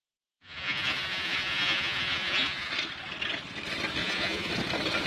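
Farm tractor engine running steadily, cutting in abruptly about half a second in, with a PTO-driven post-hole auger hitched on the back.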